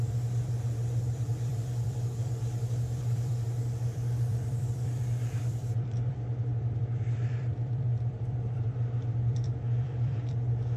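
Steady low electric motor hum from the airbrush spray booth setup, running without change, with a few faint clicks near the end.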